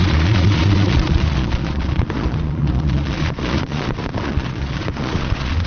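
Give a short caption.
Aerial firework shells bursting in quick succession, a dense run of sharp bangs and crackling over a continuous low rumble.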